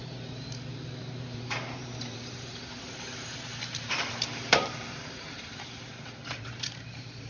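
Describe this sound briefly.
Radio-controlled on-road cars lapping a track: faint high whines rising and falling as they speed up and slow down, over a steady low hum. Several sharp clicks and knocks.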